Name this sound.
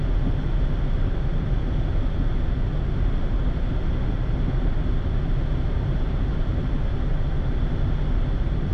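airliner cockpit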